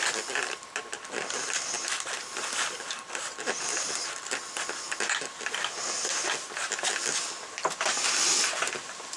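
Tissue paper being smoothed by hand over a fish skin: soft crinkling and rustling with many small clicks and scrapes as the fingers rub it down.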